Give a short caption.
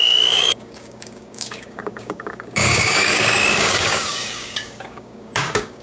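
Clinks and scrapes of a measuring cup and utensils against a stainless-steel mixing bowl.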